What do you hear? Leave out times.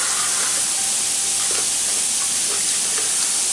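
Chewing and crisp crunching of grilled squid tentacles wrapped in fresh leaves, with scattered short crunches and a few sharper clicks, over the steady hiss of squid sizzling on a smokeless tabletop grill.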